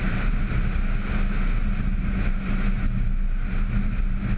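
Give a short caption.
VW Tiguan driving at steady speed, heard through a hood-mounted camera: a constant low drone of engine and tyres under rushing wind noise on the microphone.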